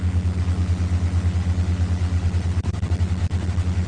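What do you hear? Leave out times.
A loud, steady low hum with a fast, even throb and a few faint steady higher tones.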